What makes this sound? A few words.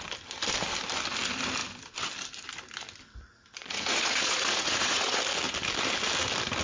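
plastic packaging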